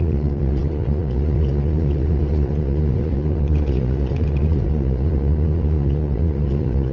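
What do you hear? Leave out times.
Steady engine drone and road noise of a vehicle cruising at an even speed, heard from inside the cab.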